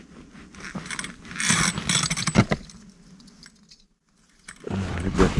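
Light rattling and clicking of handled gear, with one sharp knock just under two and a half seconds in, then a rustling noise near the end.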